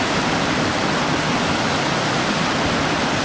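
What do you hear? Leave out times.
Steady rush of whitewater pouring through a river standing wave.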